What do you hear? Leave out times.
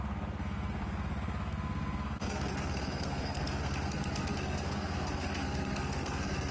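An engine idling steadily.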